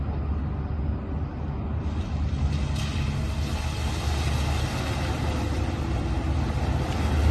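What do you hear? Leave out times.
Water splashing and rushing as a small electric delivery van wades through a pool, growing louder as it comes close, over a steady low rumble.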